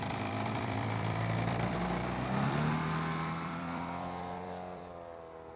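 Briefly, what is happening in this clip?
Large petrol engine of a 50%-scale clipped-wing Piper Cub RC model running while the plane is held on the ground, revved up and dropped back a couple of times.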